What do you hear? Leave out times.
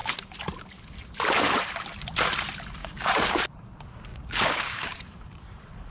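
Spade work backfilling a water-filled trench.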